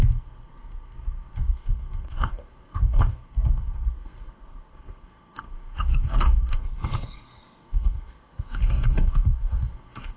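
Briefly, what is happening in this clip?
Typing on a computer keyboard.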